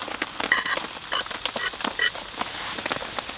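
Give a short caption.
Steady rain pattering, with many small, sharp drop ticks scattered through it.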